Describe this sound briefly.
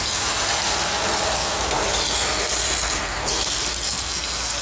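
Tomahawk steak sizzling on a hot grill, with fat flaring up in the flames: a steady hiss that carries on unbroken.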